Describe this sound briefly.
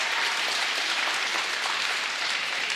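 Arena audience applauding a skater who has just been introduced.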